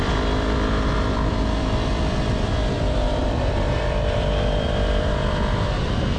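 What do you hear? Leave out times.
Kawasaki Z400 parallel-twin engine under way, revs rising and falling repeatedly with the throttle, over a heavy low rumble of wind on the microphone.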